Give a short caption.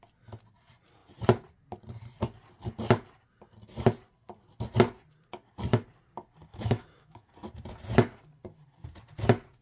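Veisky full-tang mini bushcraft knife carving shavings off a hard block of wood.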